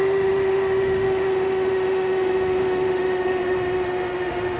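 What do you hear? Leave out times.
Kintetsu 8000 series electric train running, heard inside the car: a steady traction-motor whine over the rumble of the running gear, its pitch sinking slowly as the train eases off speed.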